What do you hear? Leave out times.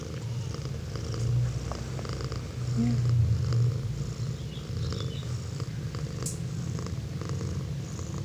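Domestic cat purring steadily and close up, the low rumble of a mother cat nursing her kittens.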